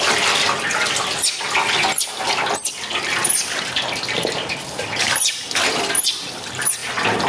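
Water poured from a scoop splashing over a baby macaque and into a metal basin, a continuous splashing and pattering. From about one and a half seconds in come about eight short, very high-pitched squeaks, under a second apart.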